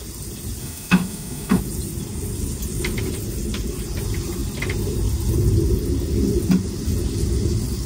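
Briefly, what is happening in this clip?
Food sizzling faintly on the hot top plate of a wood-burning tent stove.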